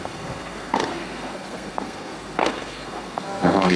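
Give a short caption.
Tennis ball struck back and forth by racquets on a hard court in a long baseline rally.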